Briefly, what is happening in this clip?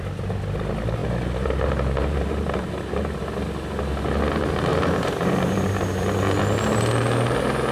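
Semi-truck diesel engine at full throttle, loud and steady, while it drags a weight-transfer sled in a truck pull.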